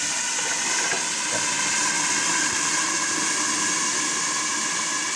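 Hot oil and browned onions sizzling hard in a covered aluminium pot, a little water having just been poured in: a loud, steady hiss of boiling and steam.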